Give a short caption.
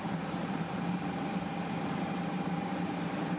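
JR West 500 series Shinkansen trainset rolling slowly in alongside the platform: a steady rumble and hiss of the train running on the rails.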